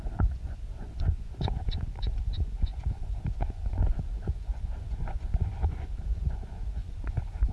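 Hoofbeats of a ridden horse on a dirt track, heard as irregular thuds over a steady low rumble, with a quick run of sharper clicks about one and a half seconds in.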